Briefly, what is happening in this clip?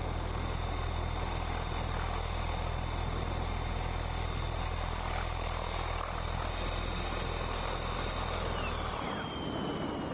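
Align T-Rex 600E Pro electric RC helicopter's motor and rotor running steadily.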